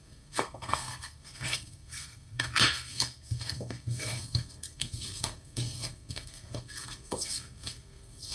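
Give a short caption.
Sheets of A4 paper rustling and sliding as they are folded in half and creased with a bone folder, in irregular scrapes and crinkles.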